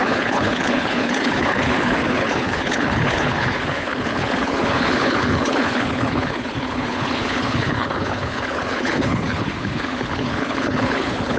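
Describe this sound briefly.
Mountain bike riding a dirt singletrack: continuous tyre and trail noise with the bike rattling over the ground, mixed with wind buffeting the action-camera microphone.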